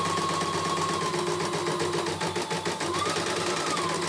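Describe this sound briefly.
CNY E900 computerized embroidery machine stitching a design at a steady, fast pace, running smoothly. Rapid, even needle ticking runs over a motor whine that steps up and down in pitch several times.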